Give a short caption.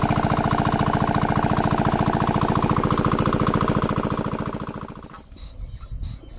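Single-cylinder diesel engine driving a water pump: it runs loudly and steadily.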